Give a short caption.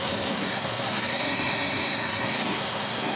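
Petrol generator's engine running steadily, having just caught on half choke after its far-too-wide valve clearances were reset.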